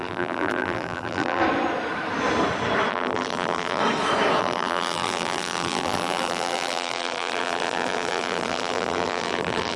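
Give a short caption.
Jet aircraft flying overhead.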